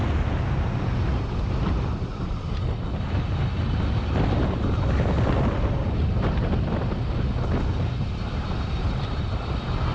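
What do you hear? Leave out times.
Wind rushing and buffeting over a bike-mounted action camera's microphone while descending a mountain road at speed.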